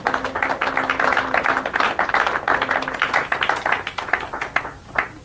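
Applause from a small audience: many separate hand claps that thin out and stop shortly before the end.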